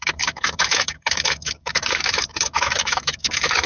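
Plastic packaging and small plastic parts handled in the hands: quick, irregular crinkling and clicking.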